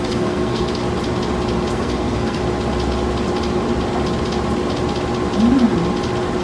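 A steady background hum, with faint scattered clicks from people eating fried chicken and drinking soda. A short hummed "mm" comes about five and a half seconds in.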